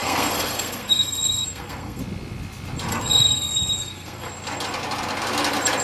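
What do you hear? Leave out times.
Old farm water-pumping windmill turning.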